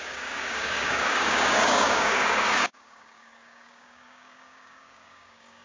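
A van driving past close by: a rush of tyre and engine noise that swells louder, then cuts off abruptly about two and a half seconds in. After that only a faint, steady low engine hum remains.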